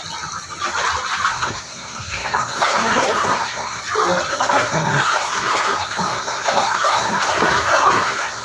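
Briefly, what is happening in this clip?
Water lapping and splashing in a small stone pool close to the microphone, an irregular rushing and sloshing as a person bathing in it moves.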